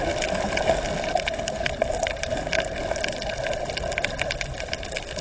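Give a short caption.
Underwater water noise picked up by a submerged camera.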